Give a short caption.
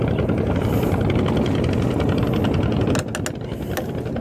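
An engine running steadily with a fast, even beat.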